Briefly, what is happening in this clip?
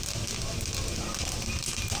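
Garlic fried rice crackling and sizzling in a hot frying pan.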